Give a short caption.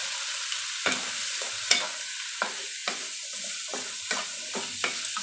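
Vegetables sizzling in oil in a non-stick wok while a wooden spatula stirs and tosses them: a steady frying hiss with irregular knocks and scrapes of the spatula against the pan.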